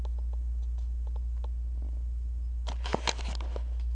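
Movement and handling noise from a handheld camera being carried through a room: soft scattered clicks and taps over a steady low hum, with a few sharper knocks about three seconds in.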